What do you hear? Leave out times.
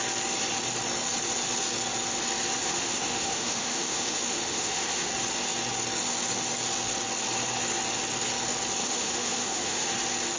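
Hottop coffee roaster in its cooling cycle: the cooling fan and the stirring-arm motor run steadily with a constant hum and hiss while the arm turns the freshly roasted beans in the cooling tray.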